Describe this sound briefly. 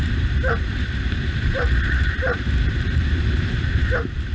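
Dog giving about seven short, high yips, several in quick pairs and at uneven gaps, over the steady low rumble of a motorcycle engine and wind.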